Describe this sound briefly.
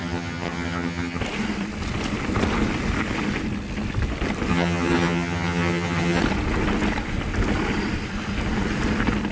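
Mountain bike descending a rocky downhill trail, heard from a rider-mounted camera: a continuous rumble of tyres over rock and dirt with frequent knocks and rattles from the bike.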